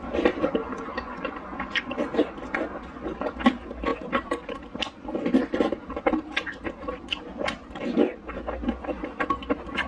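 Close-miked eating of sour soup dumplings: slurping hot broth from a ceramic spoon and chewing, with many short mouth clicks and smacks.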